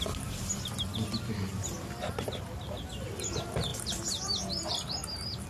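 Small birds chirping in short, high calls, scattered at first and coming thick and fast in the last two seconds, with a sharp tap about two-thirds of the way in.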